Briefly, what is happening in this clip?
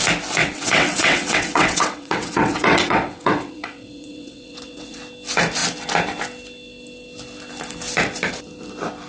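A knife cutting through a crisp baked börek made from baklava phyllo sheets, the layers crunching and crackling.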